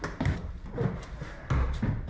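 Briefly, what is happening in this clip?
Footsteps and irregular knocks and thumps on wooden stairs as luggage is carried up a stairwell.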